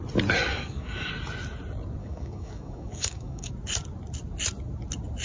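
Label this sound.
bottle rocket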